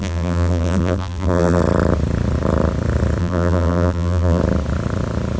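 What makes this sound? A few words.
cat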